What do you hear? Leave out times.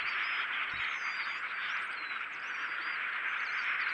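A huge flock of small birds calling all at once: a dense, steady chattering din, with many higher chirps and whistles picked out above it.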